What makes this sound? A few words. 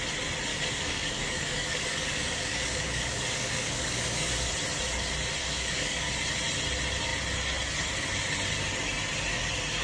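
steam locomotive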